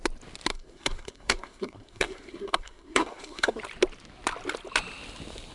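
Footsteps crunching through snow and slush on lake ice, a brisk walk of about two or three steps a second.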